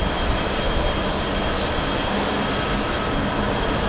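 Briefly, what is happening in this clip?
Jet engines of a Boeing 787 airliner rolling on the runway: a steady rushing noise with a faint, steady high whine.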